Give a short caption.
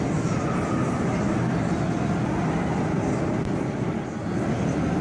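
Steady background din of a large enclosed hotel atrium heard from high above, a dense low rumble without distinct voices.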